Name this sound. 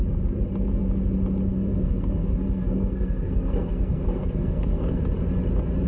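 car engine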